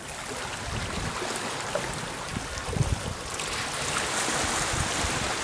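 Small sea waves washing over a rocky shore: an even rushing noise that fades in and slowly swells, with a few soft thuds, then cuts off sharply near the end.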